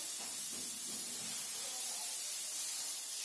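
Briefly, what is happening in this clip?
A steady, high-pitched hiss that runs without a break, with faint voices underneath.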